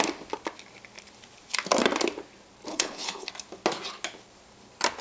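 Tools and odds and ends clattering in a wooden drawer as a galah rummages through them with its beak, in several short bursts of knocks and rattles.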